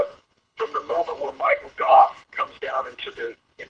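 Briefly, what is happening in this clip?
Speech only: a man talking steadily.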